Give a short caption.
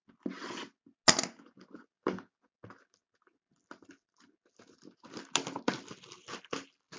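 Small cardboard trading-card boxes being picked up, slid and set down on a table, with scattered rustles, scrapes and knocks.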